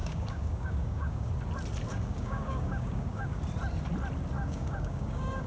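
Wild geese honking, many short calls in quick succession from a flock, over a steady low rumble.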